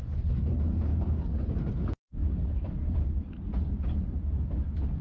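Passenger coach of a 3-foot narrow-gauge train rolling along the track: a steady low rumble with scattered clicks from wheels and rail. The sound cuts out for a moment about two seconds in.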